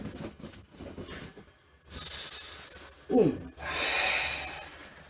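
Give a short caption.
Forceful Sanchin kata breathing.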